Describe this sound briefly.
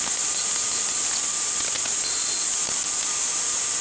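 Steady high hiss with a faint constant whine under it and a few light clicks: workshop room tone.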